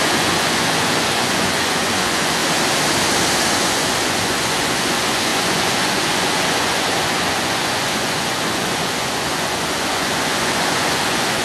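Steady, even background hiss with no distinct sounds in it, starting a fraction of half a second in.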